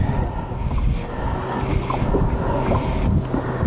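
Wind rumbling on the microphone over open water around a drifting boat, with a faint steady hum beneath and a few small ticks.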